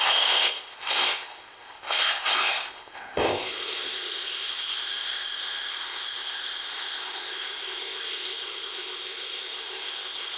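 DeWalt cordless drill spinning a foam-backed contour sanding pad against the inside of a wooden spoon bowl. It gives a few short spurts at first, then runs steadily at an even pitch from about three and a half seconds in.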